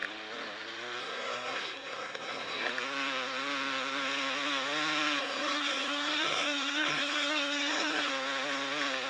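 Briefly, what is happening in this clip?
Off-road motorcycle engine on a dirt trail.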